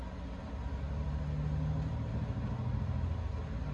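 A low, steady engine-like rumble that swells about a second in and eases off near the end.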